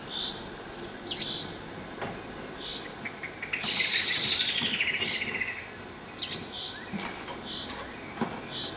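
Small songbirds. One repeats a short high call about once a second. Another sings a loud trilled phrase that falls in pitch about three and a half seconds in, with a few sharp chirps around it.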